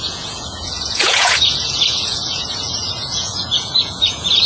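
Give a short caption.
Birds chirping over a steady background hum.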